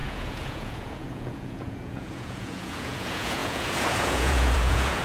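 Outdoor river ambience of water washing and wind buffeting the microphone, swelling about four seconds in. A low hum comes in near the end.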